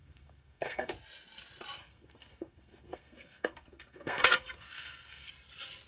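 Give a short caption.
Small plastic novelty containers being handled and opened, and loose sequins, glitter and foam confetti being shaken out onto slime. It comes as separate clicks, rattles and rustles with short pauses.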